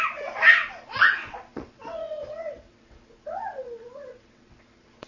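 A baby squealing and laughing, then babbling in two shorter high-pitched calls; a single sharp click about five seconds in.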